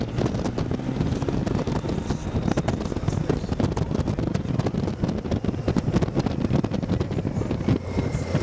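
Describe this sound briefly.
Wind rushing over the microphone on a riding Honda Gold Wing motorcycle, with the motorcycle's engine and road noise as a steady low rumble underneath.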